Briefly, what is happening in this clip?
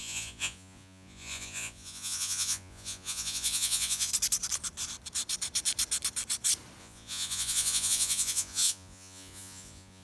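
A knife blade scrapes inside a wooden pipe bowl in a few short cuts.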